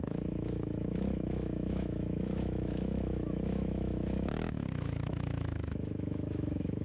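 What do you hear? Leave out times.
Yamaha Raptor 700R's single-cylinder four-stroke engine, with an aftermarket exhaust, running under way on a dirt trail, its pitch rising and falling with the throttle.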